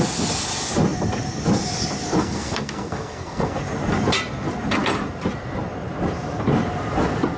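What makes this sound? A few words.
steam locomotive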